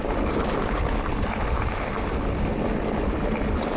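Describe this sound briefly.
Electric mountain bike riding over rough, rocky singletrack: tyres crunching on loose stone and gravel, with frequent sharp knocks and rattles as the bike hits rocks, under a steady rumble of wind on the microphone.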